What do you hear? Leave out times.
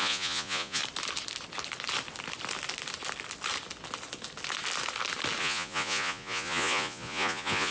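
A mailing envelope being crinkled and torn open by hand: an irregular run of rustles and crackles.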